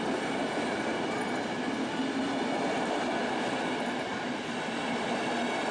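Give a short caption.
Regional passenger train of an E 464 electric locomotive and low-floor coaches passing close by.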